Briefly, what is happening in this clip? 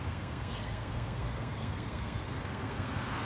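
Outdoor ambience: many short, high bird chirps over a steady low rumble of distant traffic.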